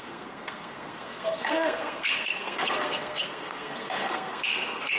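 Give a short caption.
Tennis rallies on an outdoor hard court.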